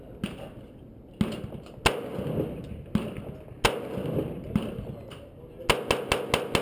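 AR-15 rifle firing .223 Remington rounds, each shot a sharp crack with a short echo. Several single shots come a second or so apart, then a rapid string of about nine shots, roughly four a second, near the end.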